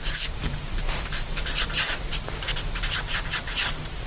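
Marker pen writing on a white board: a run of faint, short, irregular strokes with brief pauses between them, over a faint steady low hum.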